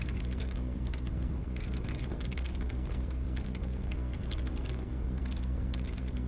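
Typing on a computer keyboard: rapid, irregular keystrokes as text is entered into form fields, over a steady low hum.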